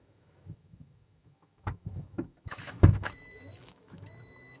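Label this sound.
power liftgate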